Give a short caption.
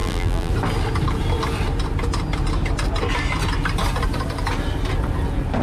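Metal spatula scraping and clinking on a large iron griddle and a steel plate as an omelette is scooped off, over a steady low engine-like rumble.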